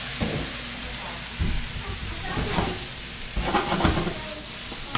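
Brussels sprouts and turnips sizzling in hot bacon fat in a stainless steel sauté pan, a steady frying hiss, with a wooden spatula stirring and knocking against the pan several times.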